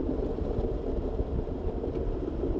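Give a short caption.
Mack Granite snowplow truck running at road speed while its plow and wing push and throw snow: a loud, steady rushing noise over the diesel engine's drone.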